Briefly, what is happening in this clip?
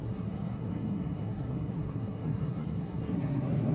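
Caterpillar C13 diesel engine of a NABI 416.15 transit bus, heard from on board.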